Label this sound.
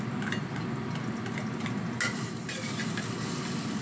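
wok stir-frying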